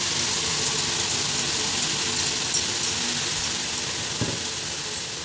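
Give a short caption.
Green beans and grated carrot sizzling in oil in a metal frying pan as a spatula stirs them, with scattered small crackles.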